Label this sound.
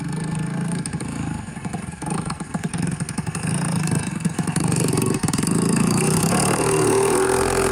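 motorcycle engine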